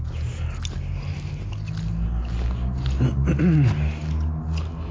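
Footsteps and phone-microphone handling noise while walking, over a steady low rumble. About three and a half seconds in there is a brief pitched sound that rises and then falls in pitch, the loudest moment.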